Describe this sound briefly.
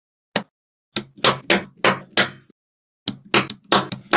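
Small magnetic balls clicking sharply as they snap together, in quick irregular runs.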